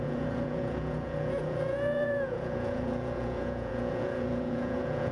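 Tugboat diesel engines running hard at racing speed, a steady droning hum.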